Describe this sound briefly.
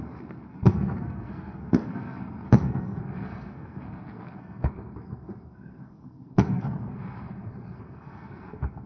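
Fireworks display.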